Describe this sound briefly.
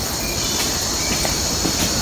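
Steady high-pitched chorus of forest insects.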